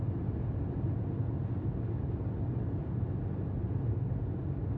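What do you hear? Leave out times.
Steady road noise inside a car's cabin while cruising on a motorway: a constant low rumble of tyres and engine.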